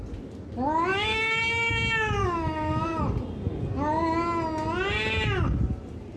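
Domestic cats caterwauling in a standoff: a long drawn-out yowl about half a second in, then a second yowl, both wavering in pitch. This is the warning yowling of cats squaring up before a fight.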